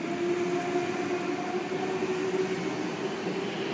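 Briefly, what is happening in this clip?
CityRail double-deck electric suburban train pulling out of the station.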